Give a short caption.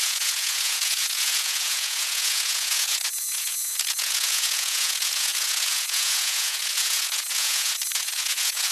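Backyard ambient sound played back at many times normal speed: a dense, even crackling hiss with no low end.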